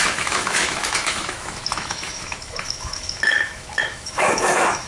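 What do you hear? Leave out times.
Cats eating from their food bowls.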